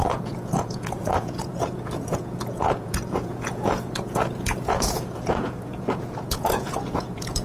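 Close-miked chewing of firm raw whelk sashimi: irregular crisp crunches and wet clicks, about two a second.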